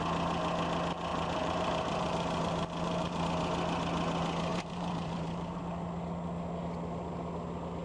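Land Rover Series III engine idling steadily, heard close up in the open engine bay. About five seconds in, the sound turns duller while the low, even idle carries on unchanged.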